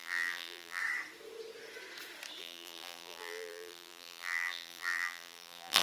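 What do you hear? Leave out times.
Crows cawing repeatedly in short calls.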